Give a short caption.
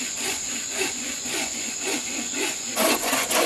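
Hand saw cutting through a wooden log in steady back-and-forth strokes.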